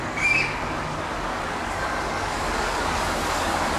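Steady outdoor street noise with distant traffic running, and one brief high-pitched chirp about half a second in.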